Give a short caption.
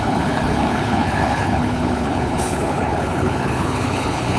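Diesel engines of heavy trucks pulling uphill as they pass one after another, with steady engine drone throughout.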